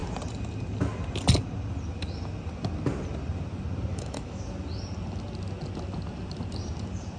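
Small clicks and knocks of a plastic toy dump truck being handled and rolled on a foam play mat, with one sharp click about one and a half seconds in. Faint short high chirps come every second or two over a steady low hum.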